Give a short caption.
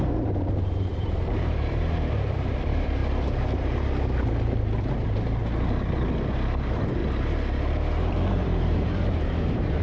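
KTM 390 Adventure's single-cylinder engine running at steady low revs on a rocky gravel trail, mixed with the rumble of the tyres on loose stones.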